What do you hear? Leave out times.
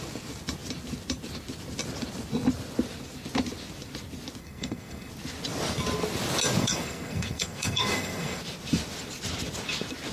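Scattered light metallic clicks and clinks from a 5 mm hex key and the fork's collar and telescope parts being handled while the lower collar is snugged up.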